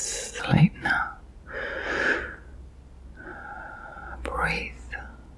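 A woman's voice whispering softly in several short breathy phrases, the words not made out, with a sharp click about half a second in.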